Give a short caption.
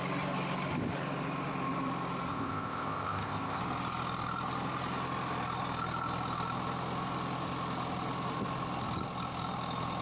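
Diesel engines of a backhoe loader and tractor running steadily, with a few brief knocks.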